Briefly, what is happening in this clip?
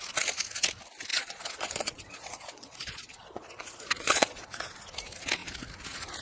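Packaging being handled and pulled off during an unboxing: crinkling, crunching and tearing of wrap and cardboard.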